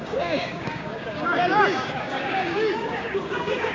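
Footballers and coaches shouting and calling to each other on the pitch, several voices heard at a distance.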